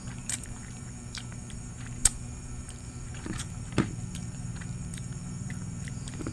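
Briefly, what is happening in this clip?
A person chewing food close to the microphone, with scattered short sharp mouth clicks and smacks, over a steady background of high insect chirring and a low hum.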